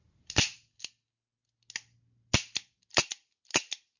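Ruger GP100 .357 Magnum revolver dry-fired with double-action trigger pulls. About five sharp metallic clicks at uneven spacing, some followed closely by a lighter click.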